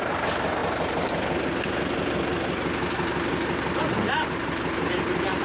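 Kubota tractor's diesel engine idling steadily.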